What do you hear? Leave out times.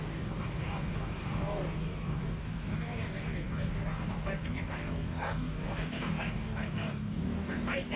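Steady low hum of an idling vehicle engine under conversational speech.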